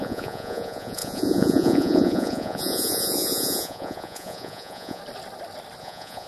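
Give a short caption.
Scuba diver breathing through a regulator underwater.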